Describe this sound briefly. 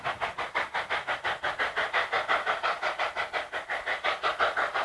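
Coal-fired narrow-gauge K-37 2-8-2 steam locomotive #497 working its train, its exhaust chuffing in a fast, even rhythm.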